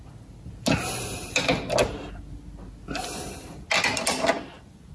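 Hand ratchet wrench on an extension, ratcheting in two spells of clicks as it winds in the tow bar's mounting bolts, drawing the bar up tight against the chassis.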